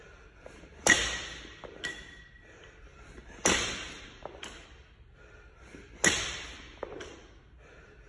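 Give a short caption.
Loaded barbell with 10 kg bumper plates hitting the floor at the bottom of each ground-to-overhead rep.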